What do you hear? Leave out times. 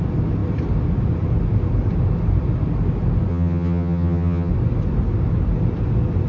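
Steady cabin noise inside an Airbus A320 on approach: a low, even rumble of engines and rushing air, with a thin steady tone above it.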